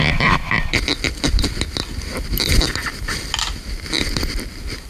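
Irregular clicks, knocks and crunchy scrapes from hands working around a stopped metal lathe, with no motor running. The loudest knocks come in the first second and again about halfway through.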